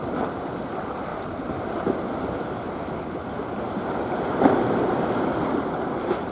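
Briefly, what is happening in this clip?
Steady wash of wind and sea waves.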